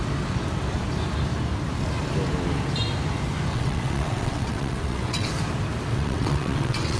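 Steady low rumble of street traffic around a steaming wok of seblak on a gas stove, with a few sharp clinks of the metal ladle against the wok in the last couple of seconds.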